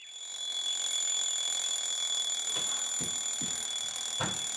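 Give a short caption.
A whoosh fades out.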